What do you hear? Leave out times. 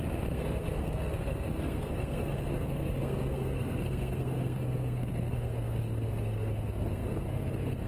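Wind and road noise rush over a camera mounted low on the side of a Chevrolet Impala SS as the car drives along, with the engine droning low underneath.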